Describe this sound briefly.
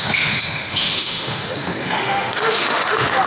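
Basketball game play on a hardwood gym court: the ball bouncing, sneakers squeaking and players calling out, all echoing in a large hall.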